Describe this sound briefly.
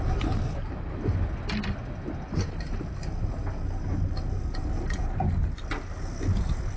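Outboard engine running with the boat under way, mixed with wind buffeting the microphone in a steady, uneven rumble. A few sharp clicks or knocks come through it.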